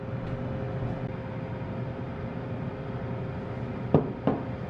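Steady mechanical hum with a faint steady tone running under it. Two sharp knocks half a second apart come just after four seconds in.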